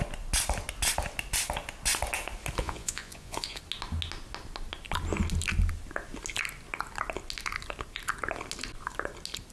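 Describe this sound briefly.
Fine-mist spray bottle of micellar water pumped over and over close to the microphone.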